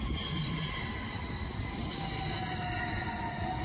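Double-deck S-Bahn train rolling slowly past along the platform: a steady low rumble of wheels on rail, with several high, thin tones shifting in pitch over it.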